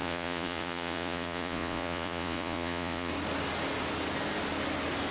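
Waterfall crashing down, a loud steady roar of falling water.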